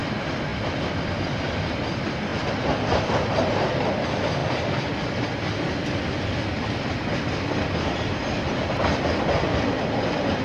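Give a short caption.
KiwiRail freight train passing with a line of container wagons.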